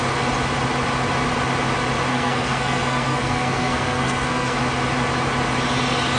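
A steady low hum over an even hiss, unchanging throughout. Just before the end a brief, breathy rush of higher noise comes in.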